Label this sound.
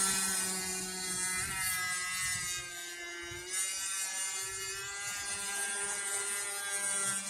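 RC boat engine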